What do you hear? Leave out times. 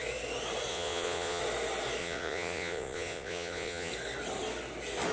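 RC drift car (Sakura D4) sliding across smooth concrete. Its hard drift tyres scrub over the floor while its electric motor whines, rising and falling in pitch.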